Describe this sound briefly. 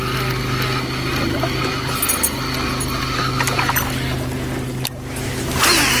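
Steady low hum of a bass boat's electric trolling motor running.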